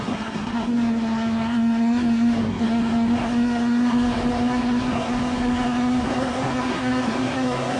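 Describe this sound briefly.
Mini Miglia race car's BMC A-series four-cylinder engine, heard from inside the cabin, driven hard. Its pitch climbs through each gear and drops back at every shift, again and again.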